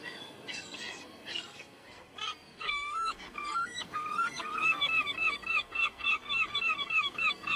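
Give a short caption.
Gulls calling, several at once with overlapping cries.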